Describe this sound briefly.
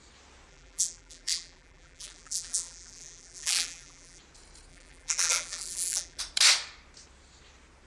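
Scattered sharp crackles and clicks from a small object being fiddled with in the hands, in a dozen or so irregular bursts.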